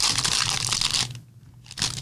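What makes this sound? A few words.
card pack wrapper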